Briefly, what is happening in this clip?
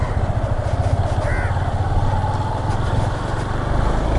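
Motorcycle engine running steadily while riding, mixed with wind and road noise.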